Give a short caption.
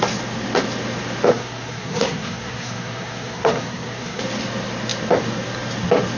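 A series of about nine short, sharp taps and knocks at uneven intervals.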